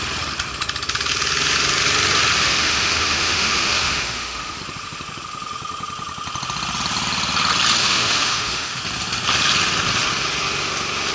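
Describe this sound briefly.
Small gas engines of Mokai jet-drive kayaks running, with the engine note rising and falling as the throttle is opened and eased.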